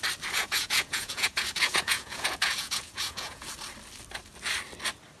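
Quick back-and-forth scribbling of a pink colouring tool on paper, a dense run of rapid scratchy strokes that stops about four and a half seconds in.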